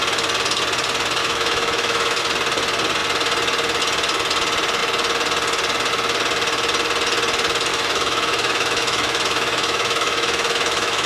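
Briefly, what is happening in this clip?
8mm film projector running: a steady, rapid mechanical clatter from the film-advance mechanism over a steady motor hum.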